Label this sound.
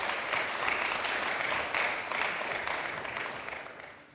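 applause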